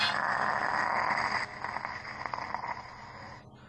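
A steady rushing hiss that drops in level after a second and a half, carries a few faint clicks, and stops about three and a half seconds in.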